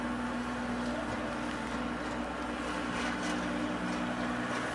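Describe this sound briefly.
Compact tractor's engine running steadily as it tows a lawn roller over the turf.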